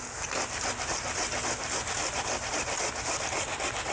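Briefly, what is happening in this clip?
Fresh tomato being grated by hand on a flat metal grater.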